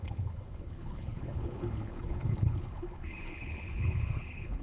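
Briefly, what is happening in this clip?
A scuba diver breathing underwater through a regulator.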